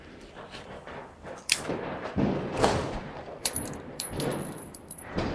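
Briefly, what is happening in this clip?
Metal clicks and clinks of a .32 revolver and its brass cartridges being handled for loading. Several sharp bangs with echoing tails go off around it.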